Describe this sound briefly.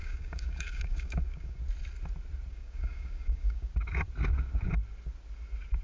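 A tree climber shifting on his ropes.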